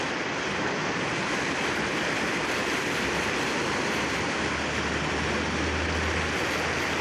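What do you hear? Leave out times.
River rapids: fast water rushing over a shallow rocky stretch, a steady, unbroken rush of white water.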